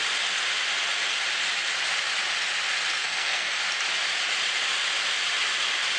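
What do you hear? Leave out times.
Two Plarail battery-powered toy shinkansen trains, an E5 Hayabusa and an E6 Komachi in full sets, running together on plastic track: the small motors, gears and wheels give a steady, even whirring that holds the same level throughout.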